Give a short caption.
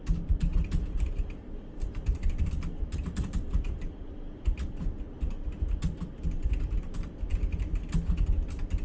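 Typing on a computer keyboard: a fast, continuous run of key clicks, pausing briefly a couple of times.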